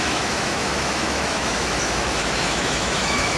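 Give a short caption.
A dog's howl holds one steady note.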